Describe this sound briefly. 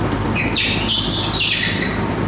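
Kubota KX71-3 mini excavator tracking forward.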